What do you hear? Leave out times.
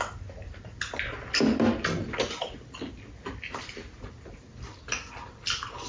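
Mouth sounds of eating and drinking at a table: chewing, sipping and slurping a drink from a mug, and small clicks.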